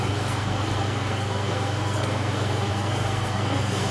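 Steady low hum with an even hiss over it: constant room noise with no distinct events.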